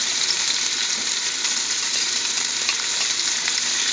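Chopped garlic frying in hot vegetable oil in a pan: a steady sizzling hiss with small scattered crackles.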